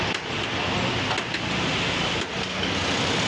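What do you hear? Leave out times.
A steady, loud roar of outdoor background noise, with a few light clicks.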